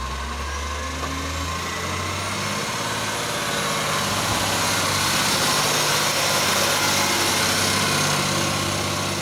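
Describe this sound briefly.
Iveco Acco garbage truck.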